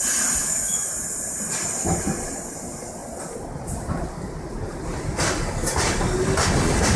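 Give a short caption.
R62A New York City subway train departing an elevated station.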